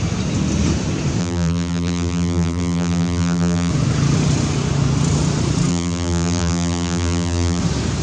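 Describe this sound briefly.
Steady low rumble of outdoor background noise that does not let up, with no distinct events standing out.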